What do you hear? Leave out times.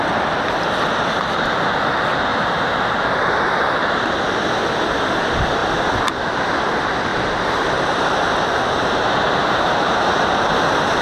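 Steady rush of wind and waves breaking on the shore.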